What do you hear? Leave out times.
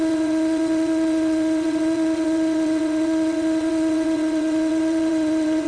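Steady hum-like whine in the aircraft's radio and intercom audio feed: one pitched tone with several overtones, its pitch sagging slowly.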